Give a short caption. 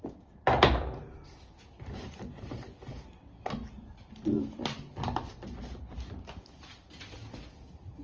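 Jars and food containers being picked up, moved and set down on a countertop.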